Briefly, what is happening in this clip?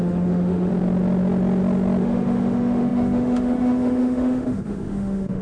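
Renault Clio 172's 2.0-litre four-cylinder engine heard from inside the cabin under hard acceleration on track.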